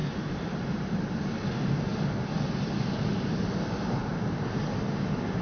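Üstra Stadtbahn light-rail train running into the underground platform: a steady rumble of motors and wheels on the rails.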